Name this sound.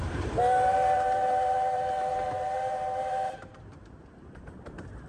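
train whistle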